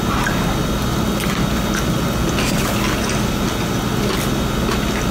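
Chewing a shrimp po' boy sandwich with the mouth closed: a bite into the bread at the start, then faint scattered clicks of chewing over a low steady hum.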